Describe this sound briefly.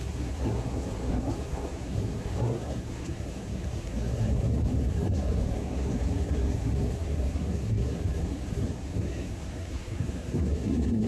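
Thunder from a nearby lightning strike.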